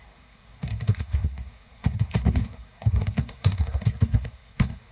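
Computer keyboard typing: several short runs of quick keystrokes separated by brief pauses.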